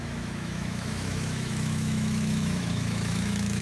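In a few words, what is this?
wood lathe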